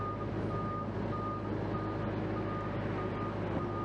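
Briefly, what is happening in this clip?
A vehicle's reversing alarm beeping at one pitch in a rapid, even train over the steady hum of heavy diesel engines.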